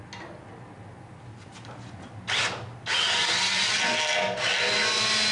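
Cordless drill boring mounting holes for a new radiator: a short burst about two seconds in, then the drill runs under load, easing off briefly about halfway through the cut before running on.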